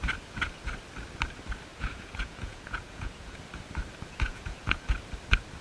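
Light, irregular clicks and knocks, a few a second, some dull and some sharper, from fishing tackle and the hull of a plastic fishing kayak. They are a little louder and more frequent in the second half.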